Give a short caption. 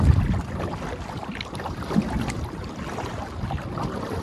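Kayak being paddled through choppy water: irregular splashes and slaps of water against the plastic hull over a steady wash, with a low wind rumble on the microphone.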